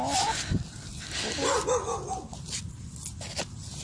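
Domestic hens close by making soft, wavering clucking calls, a few times in the first two seconds, with a single dull thump about 0.5 s in as the soil is dug.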